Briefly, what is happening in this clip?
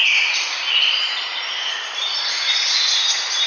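A dense chorus of many birds chirping and singing over one another without a break.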